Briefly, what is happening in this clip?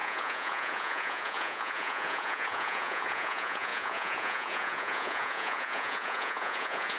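Audience applauding, with the performers on stage joining in: many hands clapping in a dense, steady stream.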